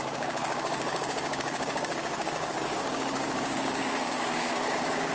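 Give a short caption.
Robinson R44 II helicopter running on the ground: its Lycoming IO-540 six-cylinder piston engine and main and tail rotors speed up.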